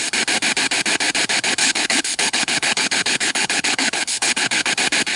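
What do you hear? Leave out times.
Spirit box radio sweeping through stations, played through a small Bluetooth speaker.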